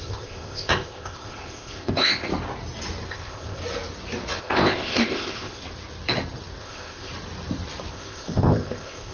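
Wooden spoon stirring and knocking against a metal kadhai while an onion-and-spice masala fries, with a faint sizzle underneath. The knocks come irregularly, about one a second.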